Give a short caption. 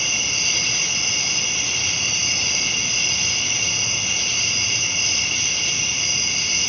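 Night insect chorus of crickets and katydids: steady layered high trilling.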